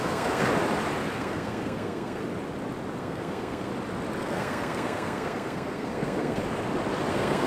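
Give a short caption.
Surf on a rocky sand beach.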